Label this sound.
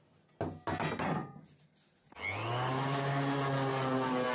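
orbital sander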